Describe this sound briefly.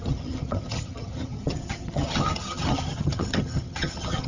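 Irregular metal clicks, taps and scrapes of hand tools and a steel wire fish tape working against a travel trailer's underbelly and frame, while feeling for the wire's entry hole.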